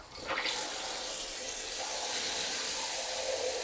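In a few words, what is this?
shower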